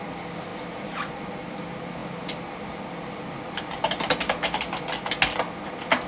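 Typing on a computer keyboard: a quick run of about a dozen keystrokes, then two more a moment later, over a steady hiss.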